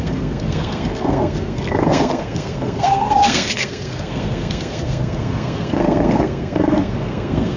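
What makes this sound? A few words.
puppy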